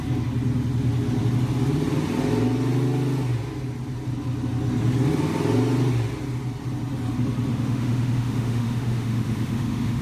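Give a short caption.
Chevy 4x4 van engine with QFI fuel injection running after a cold start, heard at the exhaust tailpipe.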